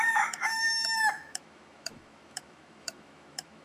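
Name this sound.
clock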